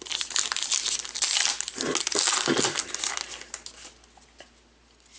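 Foil wrapper of a baseball card pack being torn open by hand, crinkling and tearing, dying away about three and a half seconds in.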